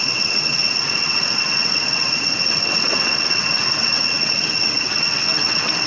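Steady high-pitched drone of insects, one even tone with overtones that holds without a break, with a few faint ticks.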